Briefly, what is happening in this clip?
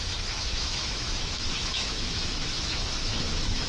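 Steady rain falling, with a few sharp taps on top.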